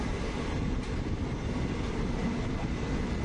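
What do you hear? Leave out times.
Passenger trains running side by side on adjacent tracks, heard from an open coach doorway: a loud, steady rumble of wheels on rails with a clickety-clack rattle over the track.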